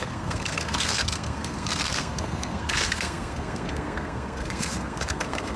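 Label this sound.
mortar scraping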